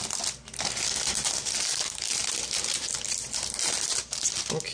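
Plastic shrink wrap being peeled off a DVD case and crumpled in the hands: a crackly, stop-start crinkling with a couple of brief pauses.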